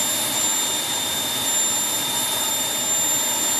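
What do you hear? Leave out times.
Model jet turbine engine in an RC jet on a ground test run.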